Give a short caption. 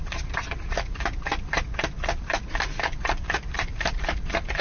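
A deck of tarot cards being shuffled hand over hand.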